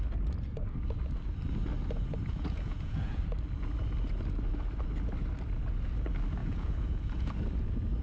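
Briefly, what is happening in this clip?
Wind buffeting the microphone of a camera on a Trek Remedy mountain bike descending fast on a dirt singletrack, a loud, steady rumble. Through it run the knobbly tyres on the dirt and frequent short knocks and rattles of the bike over roots and bumps.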